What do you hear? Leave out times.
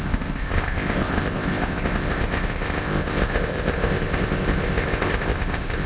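Steady car engine and tyre rumble heard from inside the cabin while driving at a constant speed.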